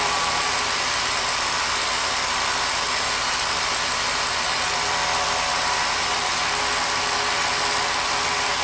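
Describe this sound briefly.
Home-movie film projector running steadily, a constant mechanical running sound with hiss and no change in level.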